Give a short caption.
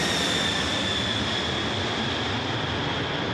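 Jet aircraft flying past.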